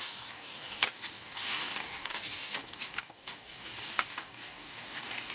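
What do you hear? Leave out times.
Soft rustling and handling noise, with a few light clicks scattered through it.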